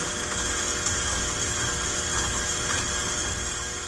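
KitchenAid Professional 6000 HD stand mixer running steadily, its motor and gears humming with a few steady tones as the dough hook mixes flour into the wet ingredients for a yeast dough.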